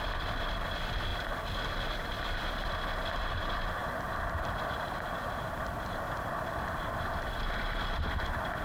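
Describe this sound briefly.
Bicycle rolling downhill over a road of perforated concrete slabs: a steady rough rumble and rattle of tyres and bike.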